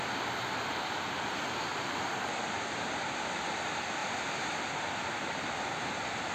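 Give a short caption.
Steady road traffic noise: an even rush with no single vehicle standing out.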